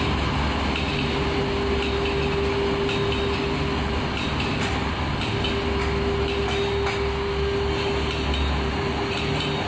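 CNC bamboo toothbrush-making machine running: a steady low hum with a held tone, and light, irregular clicks and knocks from its mechanism.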